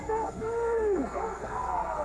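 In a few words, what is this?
crowd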